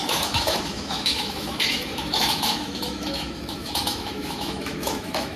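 Rustling of a plastic sugar sack and scraping with light clinks as sugar is poured and handled into a steel vessel, in many small irregular knocks.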